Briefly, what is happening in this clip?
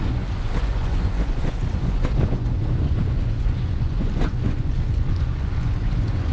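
Steady low rumble of wind buffeting a bicycle-mounted GoPro's microphone as the bike rides along a rain-wet street.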